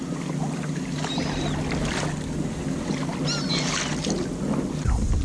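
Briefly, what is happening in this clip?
Water slapping and lapping against a kayak hull on choppy open water, with wind rumbling on the microphone.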